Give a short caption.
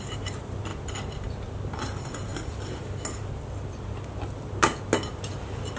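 A steel rod digging and scraping through the casting sand of a broken-open sand mold, breaking out a failed aluminium casting.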